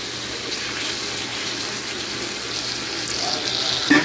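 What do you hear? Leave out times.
Thick jarred tomato sauce poured into a stainless steel pan of browned ground beef, over a steady low sizzle from the hot pan.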